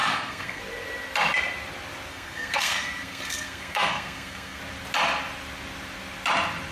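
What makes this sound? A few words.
hammer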